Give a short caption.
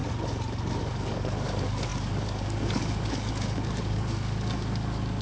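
ATV engine running steadily while riding, with a few light knocks.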